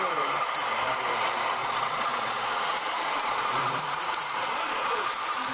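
HO-scale model freight train rolling past on the layout track: a steady whirring noise, with faint voices behind it about four seconds in.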